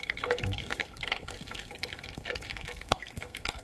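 Shrimp tempura deep-frying in a small pan of oil over a wood fire: a steady crackling sizzle of bubbling oil, with a few sharp louder pops about three seconds in and near the end.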